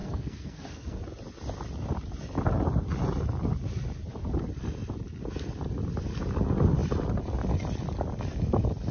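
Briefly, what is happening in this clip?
Wind buffeting the microphone in gusts, with rustling and footfalls in dry rice straw and stubble as people walk through a harvested paddy.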